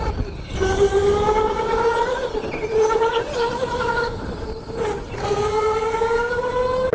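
Electric go-kart motor whining at speed, its pitch climbing as the kart accelerates and dropping away briefly twice as it slows for corners, over a low rumble from the kart running on concrete.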